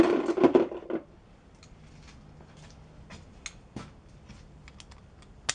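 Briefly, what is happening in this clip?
Hand tools and metal parts of a Honda 125 SOHC engine being handled during a top-end strip: scattered metallic clinks, taps and knocks.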